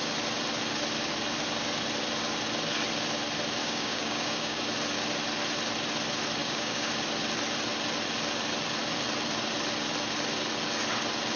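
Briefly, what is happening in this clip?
Belt grinder running steadily, a constant hum with a high whine, as a straight razor blade is held edge-down against its abrasive belt for the finish grind, steel taken off until a thin foil burr forms along the edge.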